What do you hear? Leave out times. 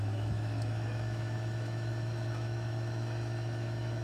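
A steady low electrical hum, with faint higher tones above it, at an even level throughout.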